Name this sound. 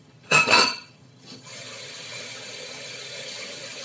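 water tap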